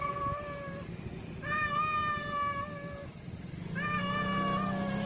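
Male domestic cat giving three long, drawn-out meows, each about a second and a half, the calling cry of a tom seeking a female. A low hum swells underneath near the end.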